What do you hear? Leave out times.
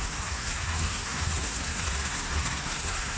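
Heavy rain pelting the open sea surface: a steady, dense hiss of countless drops hitting the water, with a low rumble underneath.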